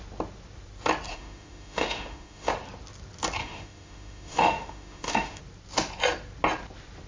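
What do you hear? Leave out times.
Kitchen knife slicing a spring onion on a wooden cutting board.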